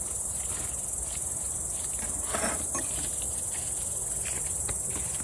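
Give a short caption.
Steady high-pitched chirring of meadow insects, with a few faint taps and knocks from objects being handled on a table.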